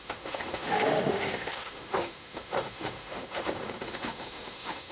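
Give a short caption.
Plastic retaining clips of a Kia Forte 5 front door panel snapping loose as the panel is levered and pulled off the door, with handling rustle between.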